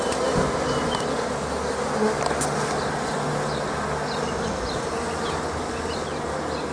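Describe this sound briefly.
Feral honeybee colony buzzing at its nest entrance, a steady dense hum of many bees flying and crawling around the hole.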